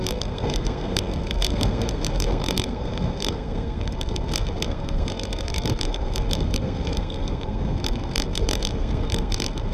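Wind rushing over a bicycle-mounted camera's microphone on a road bike descending at about 50 km/h. It is loud and steady, with a constant crackle of short clicks and rattles over it.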